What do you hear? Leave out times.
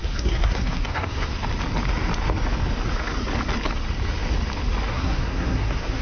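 Mountain bike riding over a rough dirt trail.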